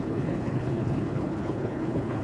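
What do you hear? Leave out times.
Steady jet airliner cabin noise during descent: the engines and rushing air, heard inside the cabin by a window beside the engine, a low, even rumble without change.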